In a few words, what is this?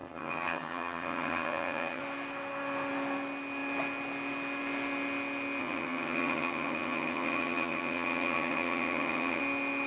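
rotary tool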